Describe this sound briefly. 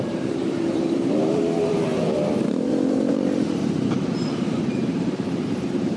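Honda ADV 160 scooter's single-cylinder engine running while riding in traffic.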